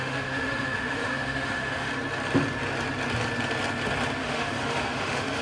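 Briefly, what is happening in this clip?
Singer M1605 sewing machine's motor running steadily under the foot pedal, driving the bobbin winder to wind thread onto the bobbin, with a steady high whine.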